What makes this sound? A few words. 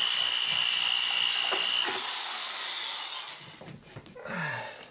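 power drill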